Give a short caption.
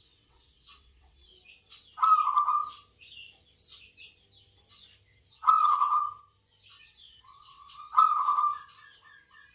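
Zebra dove (perkutut) cooing.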